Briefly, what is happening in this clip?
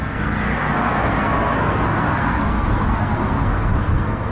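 Outdoor ambience with a steady low mechanical hum underneath.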